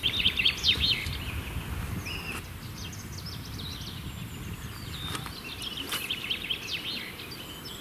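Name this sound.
songbird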